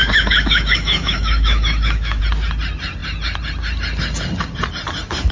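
A kitten's claws scrabbling and tapping on a front-loading washing machine's door rim and drum as it climbs in: a fast run of small scratchy clicks.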